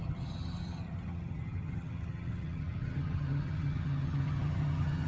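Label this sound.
tractor engine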